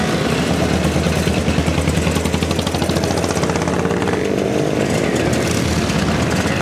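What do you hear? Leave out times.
Classic motorcycles and scooters riding past one after another, engines running and revving, the pitch rising and falling as each machine goes by.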